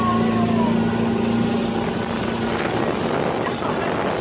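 Speedboat engine running steadily under way, with a constant rush of wind and water.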